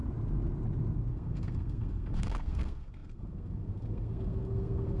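Inside the cabin of a 2002 Proton Perdana V6 on the move at low speed: a steady low engine and road rumble. About two and a half seconds in there is a brief, louder rush of noise.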